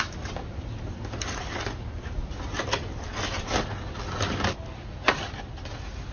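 Aluminum foil crinkling as it is peeled back off a disposable aluminum pan, with scattered faint crackles and clicks as the foil pan is handled on the grill grate; one sharper click about five seconds in.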